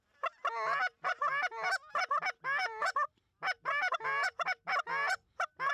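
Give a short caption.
Hand-blown goose calls working a circling flock.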